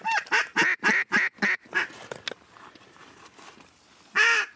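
Duck call blown in a fast run of about eight loud quacks, then, after a pause, two more quacks near the end.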